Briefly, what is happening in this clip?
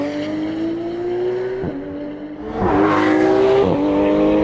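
Porsche 911 GT3 RS flat-six engine running hard on the road.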